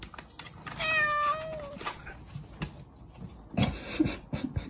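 A domestic cat gives one drawn-out meow lasting about a second, among scattered light taps and scuffs.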